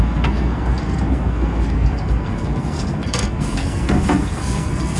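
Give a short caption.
Street food stall ambience.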